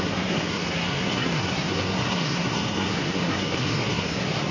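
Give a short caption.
Floatplane engine and propeller droning steadily in flight, heard from inside the cabin, with a constant low hum and a steady rush of air over it.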